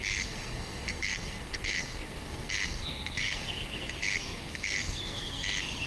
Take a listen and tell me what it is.
Soundscapes > Nature
CORNCRAKE and other night birds 6
corncrake and other night birds recorded with Zoom H1n
birdsong, birds, spring, ambience, field-recording, ambiance, bird, nature, forest, ambient